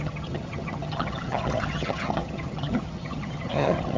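Pond water splashing and sloshing around horses wading through it, a string of small irregular splashes with a few louder ones midway and near the end.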